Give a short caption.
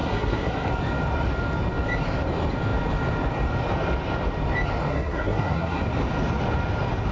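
A double-stack container train's well cars rolling past close by: a steady rumble and clatter of steel wheels on the rails. A faint steady high-pitched tone runs above it.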